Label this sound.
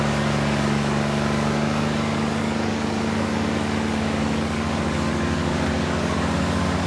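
tractor engine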